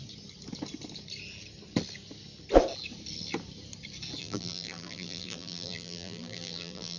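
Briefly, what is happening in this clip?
Steady high chirping of dusk insects and birds, broken by four loud knocks.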